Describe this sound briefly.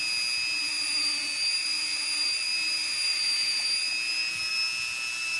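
Small handheld rotary tool with a grinding stone running at a steady high whine, grinding down the worn valve-contact tips of diesel rocker arms to restore proper valve clearance.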